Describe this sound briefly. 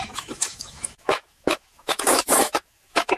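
Close-miked eating sounds: sucking and chewing at saucy, spicy seafood.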